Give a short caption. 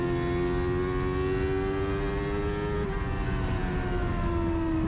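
Dwarf race car's engine heard from inside the cockpit at racing speed.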